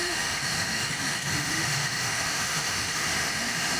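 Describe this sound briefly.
Toyota Corolla engine idling steadily under the open hood, with the brake master cylinder right by the microphone.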